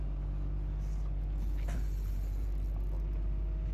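Fishing boat's engine idling with a steady low drone.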